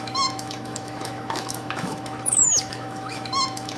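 Pet capuchin monkeys giving high-pitched squeaks. There is a quick warbling trill near the start and again near the end, and a single falling squeak a little past halfway, the loudest sound of the moment. A plastic bag rustles faintly underneath.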